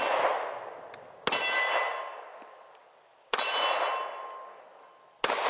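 Five pistol shots from a Smith & Wesson M&P 40c in .40 S&W with an Apex trigger, the last two about half a second apart. Each shot is followed by a metallic ringing that dies away over about a second.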